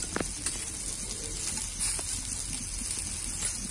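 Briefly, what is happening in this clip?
Egg-topped bread slices sizzling steadily in oil on a hot flat iron tawa, as a little extra oil is spooned around their edges to keep them from sticking.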